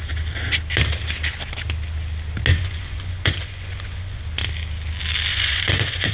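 A consumer fireworks battery (cake) firing shots into the sky, with sharp bangs about a second or so apart. About five seconds in a crackling hiss starts, and a quick run of three bangs follows near the end.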